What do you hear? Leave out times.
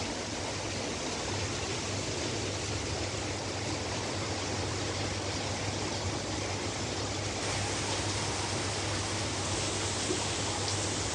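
Heavy rain pouring down: a steady, even hiss of falling water.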